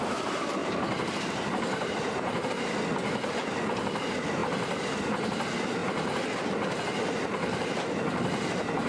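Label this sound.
freight train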